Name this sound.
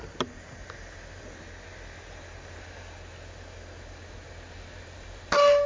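air rifle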